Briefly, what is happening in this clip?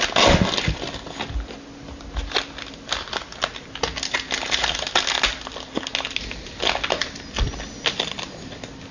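Foil wrappers of Panini Prizm Baseball card packs crinkling and tearing as they are handled and ripped open by hand, in repeated bursts of crackling with quieter gaps between.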